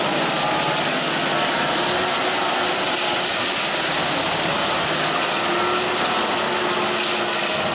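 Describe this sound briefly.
GreenTec RC 162 rotary hedge cutter running on a boom arm, its belt-driven blade rotors whirring and chopping through hedge branches over the carrier vehicle's engine.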